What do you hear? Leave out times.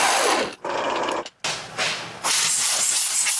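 Sherline milling machine's spindle motor spinning up with a rising whine.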